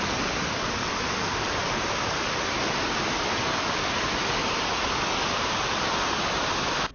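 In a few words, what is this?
stream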